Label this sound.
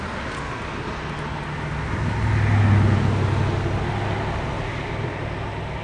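traffic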